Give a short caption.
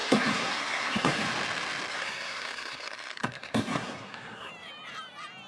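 Aerial display firework shells bursting overhead.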